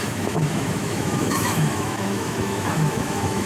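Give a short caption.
Diesel engine of an amphibious long-reach excavator running as the boom works, a steady rumble with several louder swells of noise rising and falling, and voices in the background.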